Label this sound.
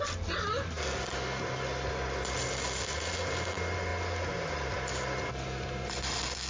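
arc welder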